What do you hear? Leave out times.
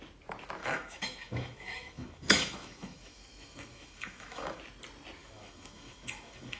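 A knife and fork clinking and scraping against a plate during a meal.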